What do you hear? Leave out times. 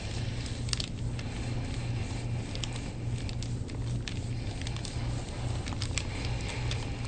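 Skin-friction crackles and clicks from deep massage strokes on the back, over a steady low hum.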